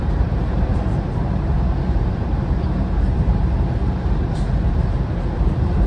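Steady low rumble of a vehicle in motion, even throughout, with no distinct events.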